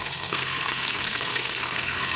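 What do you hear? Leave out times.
Bacon and beaten egg sizzling in frying pans on a two-burner camping gas stove, a steady hiss.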